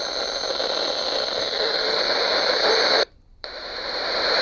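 Static hiss from the RadioShack 12-993 weather radio's speaker on channels with no station coming in. It cuts out for a moment about three seconds in as the channel is stepped, then the hiss comes back.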